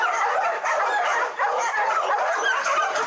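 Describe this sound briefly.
A chorus of many caged dogs barking.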